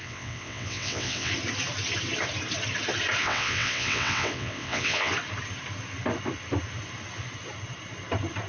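Kitchen tap running for about four seconds, then scattered light clicks and knocks.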